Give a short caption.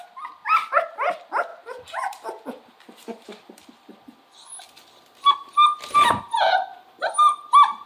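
Central Asian shepherd (Alabai) puppy whimpering and yelping in many short, high-pitched cries.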